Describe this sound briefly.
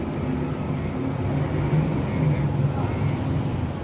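Steady background noise with faint, indistinct voices talking in the distance.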